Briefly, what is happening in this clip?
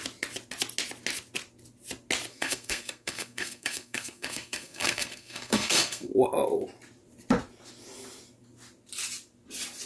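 Tarot deck being shuffled by hand.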